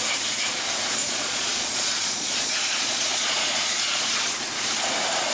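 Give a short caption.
Densin high-pressure washer jet spraying water onto metal racks: a loud, steady hiss with small swells as the nozzle moves over the metal.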